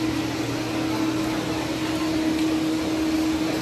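A steady mechanical hum with one constant low tone, over an even background noise.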